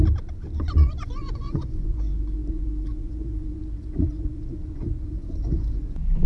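Small waves slapping against the hull of a fishing boat, with scattered knocks. A brief shout about half a second in, and a steady low hum from about one and a half to five and a half seconds in.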